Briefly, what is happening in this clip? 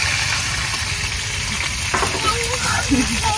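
Fish frying in hot oil in a frying pan: a steady sizzle.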